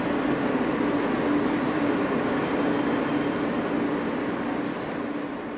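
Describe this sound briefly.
Steady hum and rush inside a New York City subway car standing at a station.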